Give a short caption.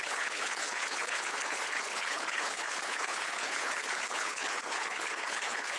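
A crowd applauding loudly and steadily, a dense wash of many hands clapping that starts abruptly and sometimes rises into cheers.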